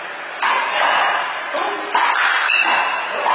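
A handball rally on an indoor court: several sharp smacks of the small rubber ball struck by hand and rebounding off the front wall and floor, each ringing briefly in the large hall.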